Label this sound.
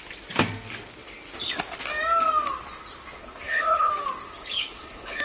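animal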